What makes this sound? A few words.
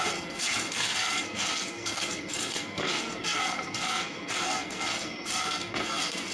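spatula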